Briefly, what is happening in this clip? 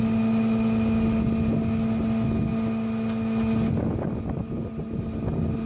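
Flatbed tow truck's engine idling, a steady even hum that does not change.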